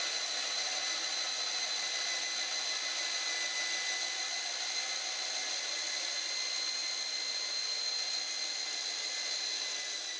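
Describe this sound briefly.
Metabo BE 75-16 non-impact drill boring a 50 mm hole into a pine beam with a wood bit, running steadily under load with a high motor whine.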